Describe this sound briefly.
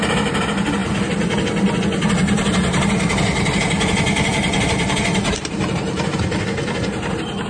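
A 7¼-inch gauge live steam locomotive modelled on Florence & Cripple Creek No.7, running along the track and heard from the driver's cab. It makes a steady, busy mechanical rhythm of its running gear and wheels on the rails.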